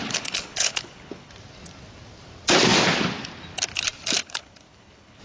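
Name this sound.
rifle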